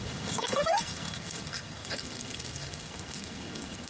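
Hands knotting a cord onto a bent wooden branch to string a makeshift bow: faint rustling and small clicks of handling, with one short rising squeak a little over half a second in.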